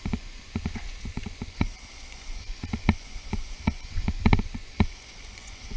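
Footsteps crunching down a steep slope of loose scree, with irregular crunches and clatters of flat stones shifting underfoot, sometimes two or three in quick succession.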